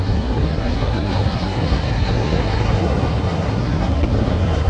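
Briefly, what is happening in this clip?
Honda Africa Twin motorcycle engine running at a steady cruise, its pitch drifting slightly up and down, with wind rushing over the onboard microphone.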